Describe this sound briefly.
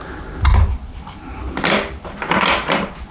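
Several sharp clicks and knocks of a plastic ceiling exhaust fan housing being handled and turned in its ceiling cutout, the first with a dull thump.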